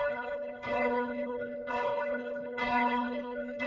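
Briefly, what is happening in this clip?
Swinging church bell ringing steadily.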